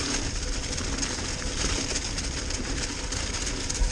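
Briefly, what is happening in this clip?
Mountain bike tyres rolling and crunching through a trail deep in dry fallen leaves, a steady hiss with an uneven low rumble of wind on the microphone.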